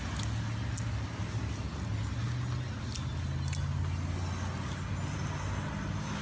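Road traffic going by, a steady low rumble of car engines and tyres with a few faint ticks over it.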